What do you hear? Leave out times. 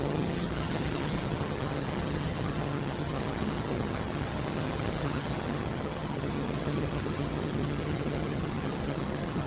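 Steady rushing of a mountain creek: an even hiss that holds level throughout, with a few brief ticks.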